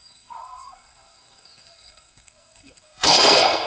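A single close shot from a double-barrelled shotgun about three seconds in, sharp at the start, its echo dying away over under a second.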